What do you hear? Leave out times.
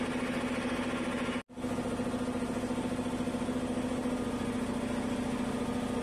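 3 HP ELGI electric-motor reciprocating air compressor, freshly serviced with new oil and filter, running steadily with an even hum as it pumps up the tank.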